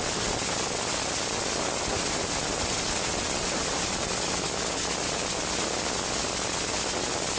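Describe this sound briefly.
Steady static hiss, unchanging throughout, with no distinct sound standing out.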